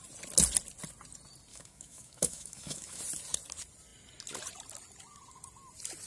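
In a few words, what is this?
knocks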